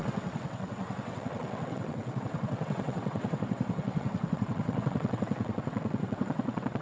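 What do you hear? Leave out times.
Boeing CH-47 Chinook tandem-rotor helicopter: a fast, even chop of the rotor blades over a steady high whine.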